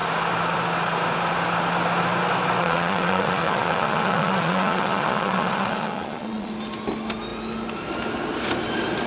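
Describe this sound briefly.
Boeing 717's twin rear-mounted BR715 turbofans, heard from inside the cabin: a loud steady hum with engine hiss that creeps up in pitch.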